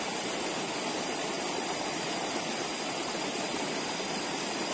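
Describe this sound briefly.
Steady rush of a fast, muddy river pouring over a small riffle of rocks. The water noise is unbroken.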